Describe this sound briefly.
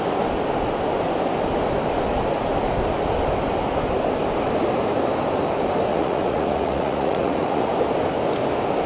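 Stream water rushing steadily through a shallow white-water riffle.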